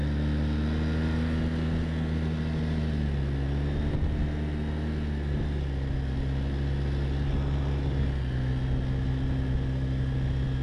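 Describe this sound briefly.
Quad bike (ATV) engine running while under way, its note rising and falling repeatedly.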